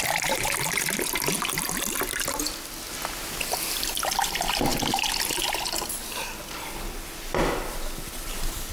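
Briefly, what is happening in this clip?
Water poured from a bottle into a glass.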